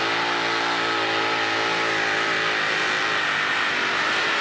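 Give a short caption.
Competition pulling tractor's engine at full throttle, dragging the weight sled down the track.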